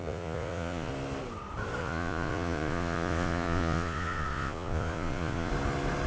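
Yamaha Aerox scooter's single-cylinder engine pulling away: its pitch climbs for about two seconds and holds, eases off briefly near the middle, then climbs and holds again, over steady road and wind noise.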